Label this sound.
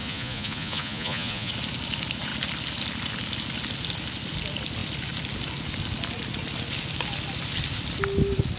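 frying fish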